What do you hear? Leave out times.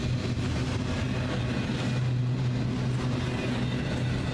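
Double-stack intermodal freight cars rolling past close by: a steady, continuous rumble of steel wheels on rail.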